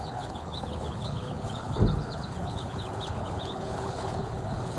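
A small bird twittering in a quick run of short high chirps over faint outdoor background noise, with one dull thump about two seconds in.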